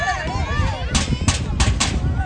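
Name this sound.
voices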